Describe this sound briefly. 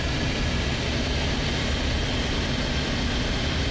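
Steady driving noise heard from inside a moving vehicle: a deep engine and road rumble that runs on without change.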